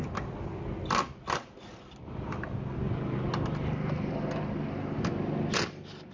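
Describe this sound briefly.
Cordless drill with a 10 mm socket on an extension backing out the screws that hold a tail light, its motor whining steadily in two runs.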